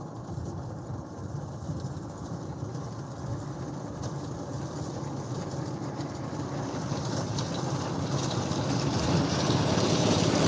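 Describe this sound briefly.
Small engine of a walk-behind crop-cutting machine running under load as it cuts fenugreek, with a steady hiss from the cutting.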